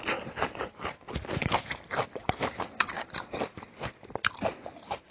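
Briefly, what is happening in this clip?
A person chewing and crunching mouthfuls of rice, raw leafy greens and pork, with many irregular crunches.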